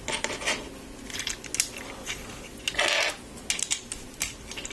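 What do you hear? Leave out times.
Plastic LEGO bricks, plates and tiles clicking and clattering as they are picked up and pressed together, a run of many short, irregular sharp clicks.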